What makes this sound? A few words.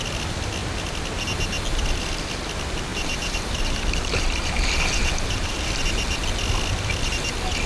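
water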